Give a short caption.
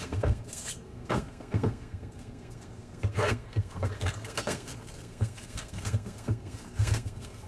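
Cardboard trading-card boxes being handled, opened and set down on a tabletop: irregular knocks, taps and rustles, some with a dull thud. A faint steady hum runs underneath.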